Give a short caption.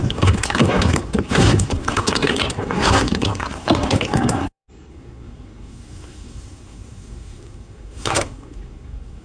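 Hands squishing clear slime in a glass bowl: dense wet crackling and squelching that stops abruptly.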